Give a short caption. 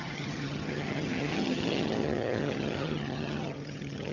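Several motocross dirt bike engines revving hard, their pitch rising and falling as the riders work the throttle and shift over the jumps, with overlapping engine notes as bikes pass one another.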